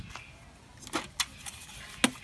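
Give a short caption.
Plastic scanner parts and the metal chassis of an HP Color LaserJet Pro M177fw printer clicking and knocking as they are handled and set down on a wooden bench. About a dozen short, sharp clicks come at irregular intervals.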